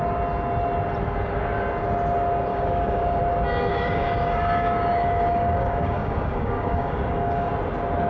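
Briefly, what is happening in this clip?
Air raid sirens sounding one long steady tone across the city.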